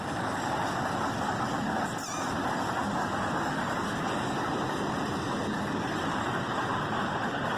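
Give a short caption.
PKP Cargo ET22 electric freight locomotives standing with their on-board machinery running: a steady, even running noise.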